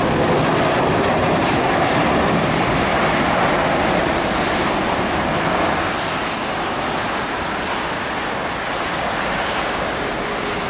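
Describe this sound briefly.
Boeing 737's CFM56 jet engines on final approach.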